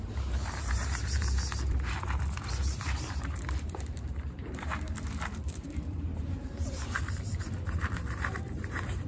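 Dry cat kibble rattling in a small cup and scattering onto marble floor tiles, in several bursts of light pattering clicks.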